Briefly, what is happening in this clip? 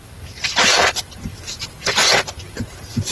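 Paper rustling as the pages of a spiral-bound sketchbook are handled and turned.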